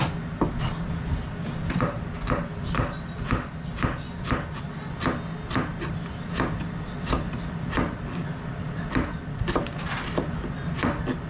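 Kitchen knife dicing carrot on a cutting board: the blade knocks sharply against the board about twice a second, in a somewhat uneven rhythm.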